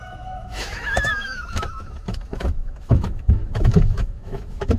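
People shouting in the distance at night. A loud yell rises and is held at the start, then a higher wavering shout trails off, with scattered knocks and clicks after it.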